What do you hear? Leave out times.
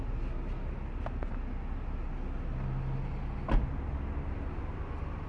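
A Mitsubishi Galant's engine idling steadily, run to test the idle after its throttle body has been cleaned.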